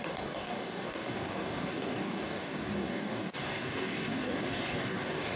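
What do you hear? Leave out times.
Gauge 1 model trains running past on the track: a steady rolling of wheels on rails.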